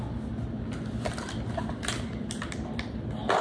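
A few faint clicks in near quiet, then about three and a half seconds in a Tongjing USB-rechargeable portable blender starts up suddenly and runs loudly, with sharp knocks as its six blades chop banana and blueberries in water.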